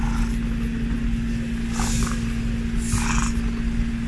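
Sphynx cat purring steadily as it rubs its head against a hand, with two brief soft rustles about two and three seconds in.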